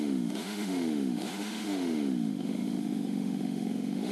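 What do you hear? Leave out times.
Yamaha Jupiter motorcycle's tuned single-cylinder four-stroke engine revved again and again while ridden.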